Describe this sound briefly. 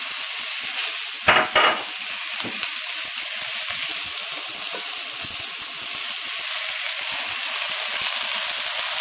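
Onions, carrots and green beans sizzling steadily in hot canola oil in a frying pan while being stirred.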